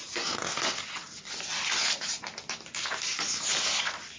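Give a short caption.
Glossy catalogue pages being handled and turned: soft rustling and sliding of the paper under the hand, with three crisp snaps as pages flip over.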